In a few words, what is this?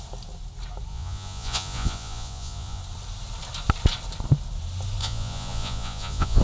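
off-road SUV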